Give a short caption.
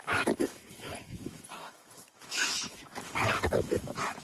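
A lurcher close to the microphone, breathing and panting hard in three loud breathy bursts.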